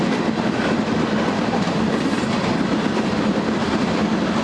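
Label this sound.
freight train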